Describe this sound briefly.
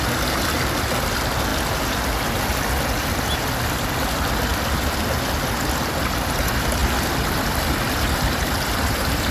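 A small stream trickling and gurgling steadily over rocks into a pond, with a steady low rumble beneath it.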